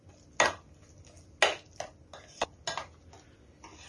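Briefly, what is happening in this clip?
Metal spoon clinking lightly against the sides of a glass bowl while stirring chopped dill into a thick sauce: about a dozen short clinks at an irregular pace.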